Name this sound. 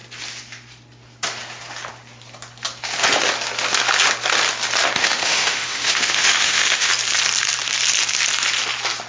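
paper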